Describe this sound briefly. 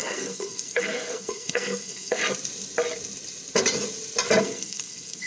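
Diced onion sizzling in hot oil in a stainless steel pot, with a metal spatula clinking and scraping against the pot as it is stirred.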